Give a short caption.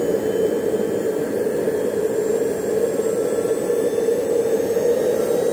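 Small hobby turbojet engine of about 50 pounds of thrust running on a test stand.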